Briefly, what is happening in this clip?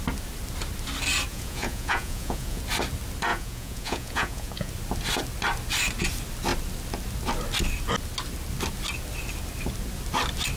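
Pencil lead scratching on paper as lines are ruled along a steel ruler: a string of short, irregular strokes, some longer than others, over a low steady hum.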